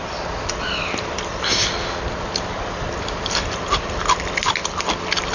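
Cooked rock lobster shell being cracked and pulled apart by hand, giving scattered small snaps and clicks, with some chewing.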